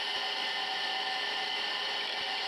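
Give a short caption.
Apple Macintosh LC III running as it starts up: a steady whir with several fixed tones from its fan and hard drive.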